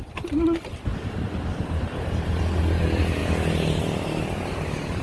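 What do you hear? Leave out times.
Street traffic along a road.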